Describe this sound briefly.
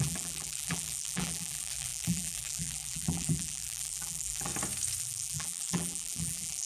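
Butter sizzling and frying as a stick of it is rubbed over a hot ridged grill pan, with a steady hiss and repeated scraping and knocking of the butter against the ridges.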